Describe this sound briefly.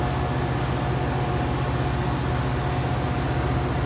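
Metra F40PH diesel-electric locomotive's engine running steadily and getting louder as it throttles up to pull the train out.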